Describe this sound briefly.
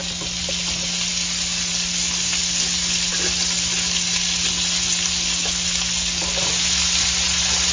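Onions and cabbage sizzling in a hot skillet.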